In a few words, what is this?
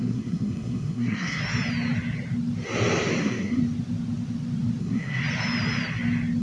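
breathing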